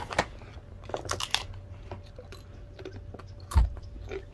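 Paqui Haunted Ghost Pepper tortilla chips crunching as a person bites into and chews them: a scatter of short crisp crackles, with one louder crack near the end.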